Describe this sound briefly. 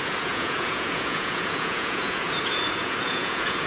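Steady rushing of a forest stream, with birds singing over it.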